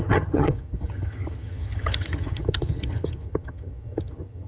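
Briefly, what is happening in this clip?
Footsteps on dirt and gravel with phone handling noise.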